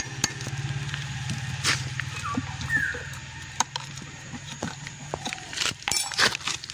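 Scattered light metal clicks and knocks as the two halves of a Honda CG125 motorcycle engine's crankcase are prised apart with a flat screwdriver and handled, the seam just coming loose. A low hum fades out in the first couple of seconds, and a brief high squeak comes about three seconds in.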